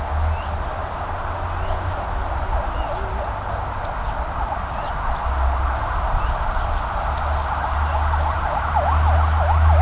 Srem, old slabbed road to the hospital - crickets, bells and ambulance
crickets and birds enjoying and mating on the summer morning, distant church bells, gentle wind, sliced with a ambulance springing out of the nearby hospital